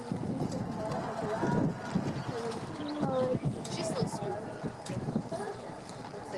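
Hoofbeats of a horse cantering on sand arena footing, with people talking in the background.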